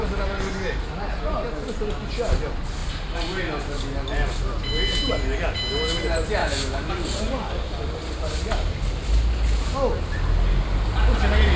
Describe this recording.
garbage man doing their work, talking, moving about their truck and another group of locals talking. (binaural)